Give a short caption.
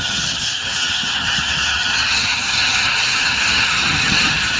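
Steam train under way: the running noise of the Prairie Dog Central's 4-4-0 steam locomotive No. 3 and its coaches. A steady hiss is broken by short, repeated high-pitched tones that come and go.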